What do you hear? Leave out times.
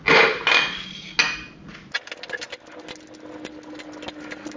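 Metal engine parts clinking and clanking as pistons, connecting rods and rod caps are pulled from a V8 block and set down: clusters of sharp, ringing knocks.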